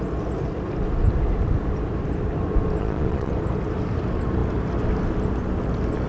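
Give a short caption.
Steady distant rumble of the Boeing KC-135R Stratotanker's four CFM56 turbofan engines, with a few brief low thumps.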